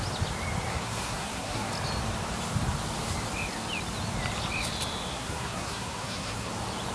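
Gusty low rumble of wind on the microphone, loudest at the start, with birds giving short chirps a few times.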